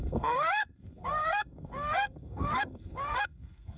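Zink Power Clucker, a short-reed Canada goose call, blown in a quick run of about six short honks, each breaking sharply from a low note up to a high one, roughly one and a half per second.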